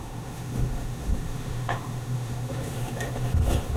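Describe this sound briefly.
Steel wire spokes clinking and scraping against the metal hub flange of a spoked motorcycle wheel as they are worked through its holes by hand.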